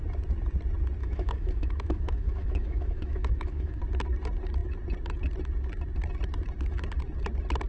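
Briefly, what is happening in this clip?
Heavy rain on an outdoor camera microphone: a loud, steady low rumble with many scattered sharp ticks of drops striking the camera housing.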